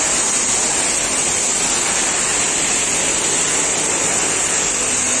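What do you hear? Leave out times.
Steady, loud rushing noise of jet airliner engines on an airport apron, with a high whine running through it.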